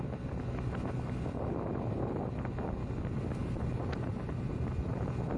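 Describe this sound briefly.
Honda Vision NSC50 scooter's 50 cc four-stroke single accelerating under load through its CVT, fitted with a Polini Hi-Speed variator; the engine note comes in high and climbs slowly.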